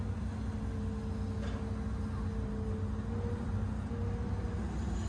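Old Hitachi hydraulic excavator's diesel engine running steadily under working load, a deep rumble with a steady tone over it, heard from inside the operator's cab.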